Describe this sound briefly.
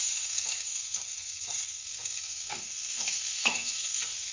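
Banana-leaf-wrapped fish parcels sizzling steadily in hot mustard oil in a kadai.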